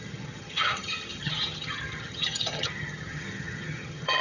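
Wooden spatula stirring watery gravy in a non-stick kadai, the liquid sloshing and dripping just after the water has gone in. There is a sharp sound about half a second in, and a louder, short ringing sound near the end.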